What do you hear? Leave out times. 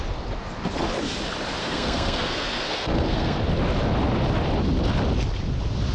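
Heavy wind buffeting a kitesurfer's action-camera microphone, with a rising hiss of rushing air while the rider is airborne.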